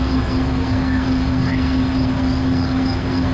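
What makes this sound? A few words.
cricket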